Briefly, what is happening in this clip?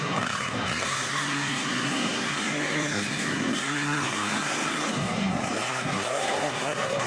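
Mega truck engine revving hard.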